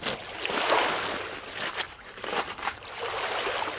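Small waves washing in and out over a pebble beach, swelling twice, with several sharp clacks of pebbles on the stony shore.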